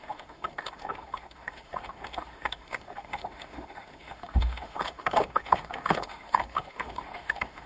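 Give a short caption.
Kayak being paddled on a river: water splashing and lapping at the hull in uneven strokes.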